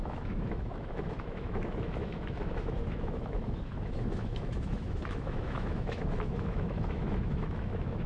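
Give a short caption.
Gravel bike's 650b × 43c Panaracer GravelKing tyres rolling over a gravel road: a steady low rumble with a constant crackle of small stones clicking under the tyres.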